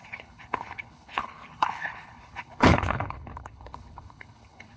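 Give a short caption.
Pickleball rally.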